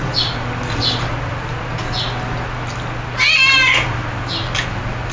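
A cat meows once, briefly, about halfway through: a short high-pitched cry and the loudest sound here. Around it, soft smacking and clicking eating sounds come at a steady chewing rhythm, about one and a half a second.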